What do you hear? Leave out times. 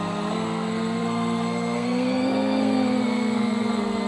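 FPV quadcopter's electric motors and propellers buzzing in flight, the pitch rising and falling constantly with the throttle.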